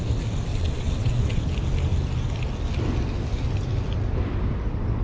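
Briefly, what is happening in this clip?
Spinning reel being wound in, giving faint quick ticks over a steady low rumble.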